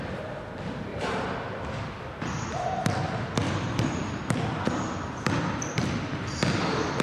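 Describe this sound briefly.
Basketball dribbled hard on a hardwood gym floor, an irregular run of bounces, with short high-pitched sneaker squeaks as the player cuts and changes direction.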